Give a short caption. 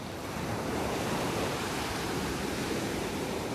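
Black Sea surf breaking on a sandy beach.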